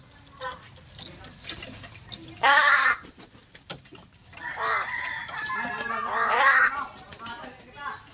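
Pet crows giving loud, harsh begging calls while being hand-fed pieces of pork: one short call about three seconds in, then a longer run of calls from about halfway through to near the end.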